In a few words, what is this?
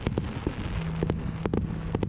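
fireworks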